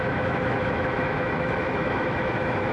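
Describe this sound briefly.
Truck engine idling steadily, heard from inside the cab, an even hum with a steady tone running through it.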